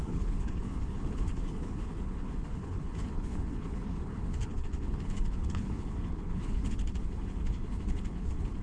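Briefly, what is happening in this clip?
Steady road rumble and engine hum of a car driving along a road, heard from inside the car.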